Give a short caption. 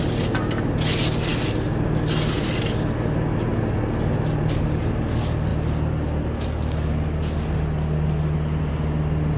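A machine's engine running at a steady pitch.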